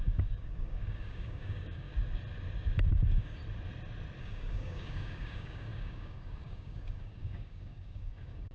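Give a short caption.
Wind rushing over a bike-mounted camera's microphone while riding, with a steady low road rumble and several sharp knocks.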